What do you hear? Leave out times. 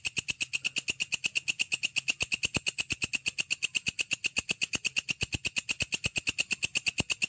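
Walang kecek (belalang kerik), a singing grasshopper, stridulating.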